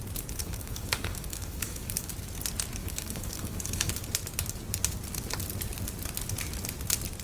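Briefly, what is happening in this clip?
Wood fire burning, with frequent sharp crackles and pops from the burning logs over a steady low rumble of the flames.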